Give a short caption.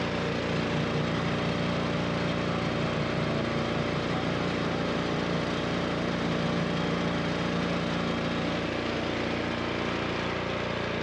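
Carburetted engine running steadily on the Thunderstorm plasmoid generator's bubbler feed.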